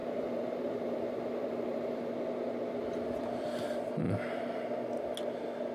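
Steady hum and hiss of running equipment, with a short murmured 'hmm' about three and a half seconds in and a faint click near the end.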